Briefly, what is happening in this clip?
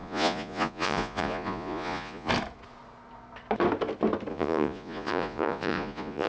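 Hard plastic clicks, knocks and scraping from 3D-printed PLA enclosure buckets and spool holders being handled and fitted together.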